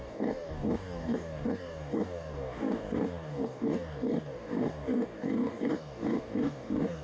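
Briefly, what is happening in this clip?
Yamaha YZ125 two-stroke single-cylinder dirt bike engine under way, revving up and falling back again and again as it pulls through the gears.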